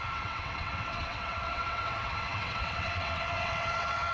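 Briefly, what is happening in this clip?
Model electric locomotive and its hopper wagons rolling past close by.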